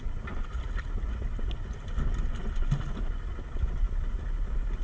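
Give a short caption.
Steady low rumble of wind on the microphone and boat noise at sea.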